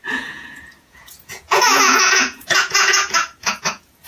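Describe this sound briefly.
Baby belly-laughing in quick pulsed bursts: a couple of short laughs.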